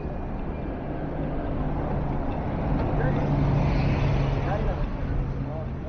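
A motor vehicle passing along the street: a steady engine hum and tyre noise that build to their loudest about halfway through and then fade.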